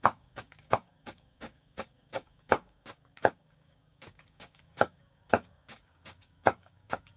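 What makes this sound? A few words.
chopping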